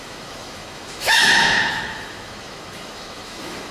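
A baby giant panda's sneeze: one sudden, high-pitched squeak about a second in, fading within about half a second, over a faint steady hiss.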